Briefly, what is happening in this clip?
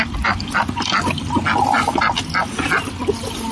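Backyard poultry flock of chickens and ducks calling.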